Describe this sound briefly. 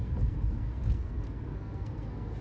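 Car driving, heard from inside the cabin.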